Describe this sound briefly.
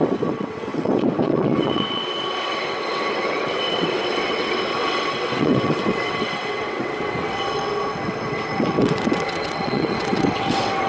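Freight-style train movement: steel wheels of a DE10 diesel locomotive and new Keisei 3050-series electric cars squealing steadily on curved track at low speed, with a few clanks over rail joints and points.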